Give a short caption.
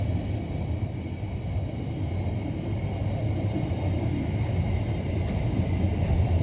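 Ballast train of GB hopper wagons rolling past: a steady rumble of steel wheels on rail, growing slightly louder.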